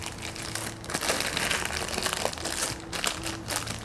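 Clear plastic bag crinkling as it is handled and pulled around a bouquet's cut stems. The crinkling is irregular and goes on throughout.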